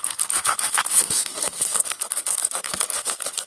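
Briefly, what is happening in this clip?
Tape being cut from a cardboard figure box, with close handling of the packaging: dense, irregular crackling and clicking, with a short lull late on.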